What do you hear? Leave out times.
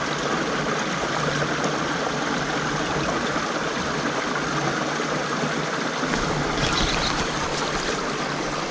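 Mountain stream flowing steadily over rocks.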